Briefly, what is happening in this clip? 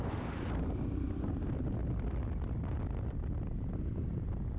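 Honda Transalp 650's V-twin engine running under way on a dirt track, its note rising and falling with the throttle, under heavy wind noise on the camera microphone.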